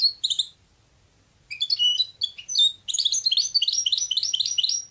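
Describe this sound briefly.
Goldfinch hybrid (mule) singing.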